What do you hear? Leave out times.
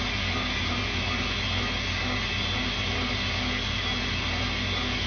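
Small metal lathe running, its chuck spinning a metal workpiece at the cutting tool.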